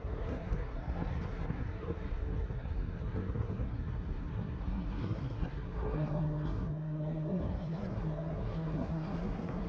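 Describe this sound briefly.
Mazda MX-5 NA's 1.6-litre four-cylinder engine through a BBK cat-back exhaust, heard from inside the car: its note sags while the car slows.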